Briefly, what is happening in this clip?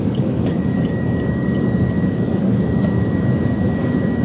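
Steady low rumble of road and engine noise inside a car's cabin at highway speed.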